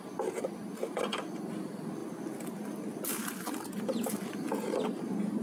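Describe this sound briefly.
Light wooden clicks and knocks, irregularly spaced, as teak hive frames are set one by one into a wooden eight-frame beehive box. A steady low background hum runs underneath.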